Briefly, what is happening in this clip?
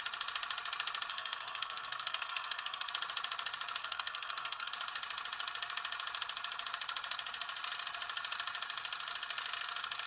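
Film projector running.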